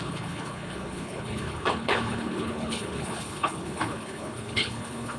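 Metal spatula clanking against a wok at a fried-rice stall: two sharp clanks about two seconds in, then a few lighter clinks, over a steady low rumble.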